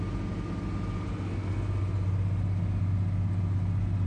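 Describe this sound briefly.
Farm tractor engine running steadily while driving down the road, heard from inside the cab.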